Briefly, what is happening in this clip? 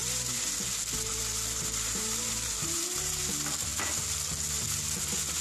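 Soaked soya chunks shallow-frying in a little hot oil in a non-stick kadai: a steady, bright sizzle with oil spattering.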